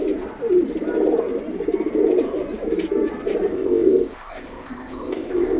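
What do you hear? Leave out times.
Domestic pigeons cooing continuously in a loft, several birds overlapping in a low, wavering murmur.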